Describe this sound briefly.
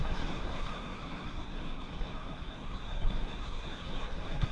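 River water rushing and splashing around an inflatable raft on a rafting run, a steady noisy wash that swells and falls.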